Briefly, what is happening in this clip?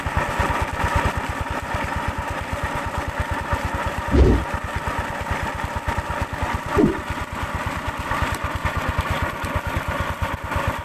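Peter diesel engine running steadily with an even, fast chugging beat as it drives a tube-well pump, over the steady rush of water gushing from the outlet pipe.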